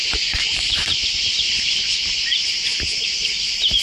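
Steady high-pitched chorus of insects in a grassy meadow, with a few faint ticks, and a few short bird chirps near the end.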